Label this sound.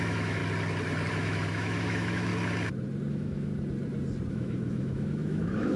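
car engine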